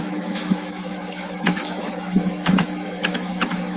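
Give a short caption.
Computer keyboard keys tapped one at a time, slowly and unevenly, over a steady low hum.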